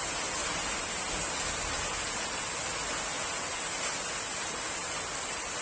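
Rain falling steadily, a dense, even hiss.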